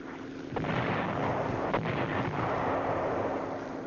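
Rumbling of an artillery bombardment that swells about a second in and goes on, with a sharper report about two seconds in, over a steady low hum of an old film soundtrack.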